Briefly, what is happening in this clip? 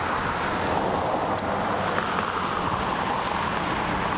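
Heavy truck engine running close by: a steady rushing noise with a faint low hum underneath.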